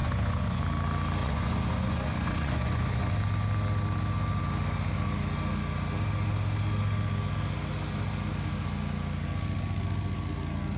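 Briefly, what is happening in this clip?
Dixie Chopper zero-turn riding mower running under load while cutting wet grass.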